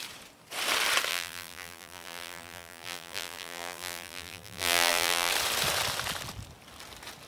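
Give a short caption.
Footsteps crunching through a thick layer of dry fallen leaves.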